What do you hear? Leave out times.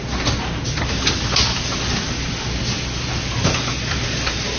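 Pneumatic slides and gripper of an automated pick-and-place cell cycling: scattered sharp clicks and knocks as the actuators hit their end stops and the valves switch, over a steady low hum.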